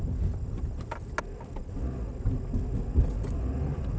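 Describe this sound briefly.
Car engine and tyre noise heard from inside the cabin as the car accelerates from about 50 to over 90 km/h. The engine note climbs and the noise grows steadily louder.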